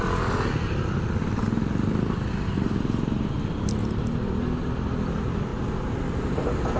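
Motorcycle engine running steadily while riding through street traffic.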